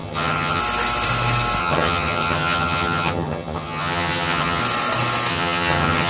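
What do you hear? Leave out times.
Stick-welding arc crackling and buzzing steadily as the spindle joint of a steel truck axle is welded.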